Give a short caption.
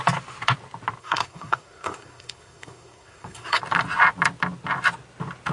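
Masking tape pulled and torn from a plastic tape dispenser and pressed onto plastic model hull parts, with the parts handled against each other: irregular rustles, scrapes and sharp clicks.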